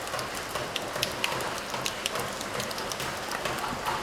Düstere Str., Göttingen, Germany - Sound of rain recorded at the hallway facing the bike yard
Recorder: SONY IC recorder ICD-PX333
Raindrops falling on suface of different materials, including cans, glass bottles, slates, etc.